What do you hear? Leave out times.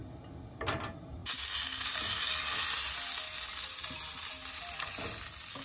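Sausage and eggs sizzling in a nonstick frying pan on a two-burner camp stove.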